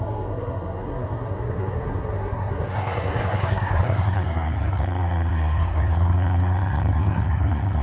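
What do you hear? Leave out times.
Ocean surf breaking and washing up the beach in a steady rush.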